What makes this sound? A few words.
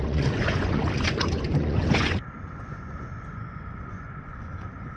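insects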